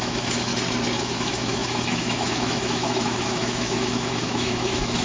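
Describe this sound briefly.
Aquarium water pump running with a steady electric hum over a low hiss of moving water.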